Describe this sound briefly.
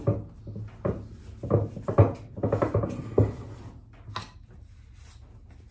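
Hand tools and a cloth bundle being handled on a wooden workbench.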